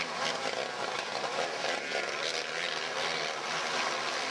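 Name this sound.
kart engines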